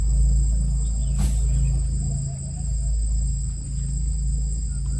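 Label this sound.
insects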